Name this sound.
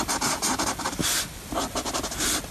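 marker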